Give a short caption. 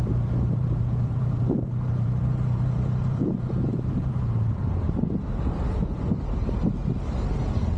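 Motorcycle engine running as it rides along a street.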